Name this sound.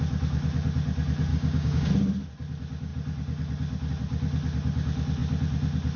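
motorcycle engine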